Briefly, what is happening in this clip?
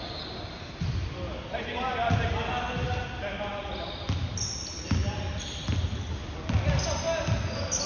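Basketball bouncing on a hardwood court, with players' voices calling out, echoing in a large hall.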